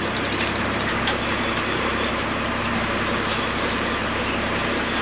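Steady low drone of a boat's engine running, under a constant hiss of wind and sea, with a few faint ticks.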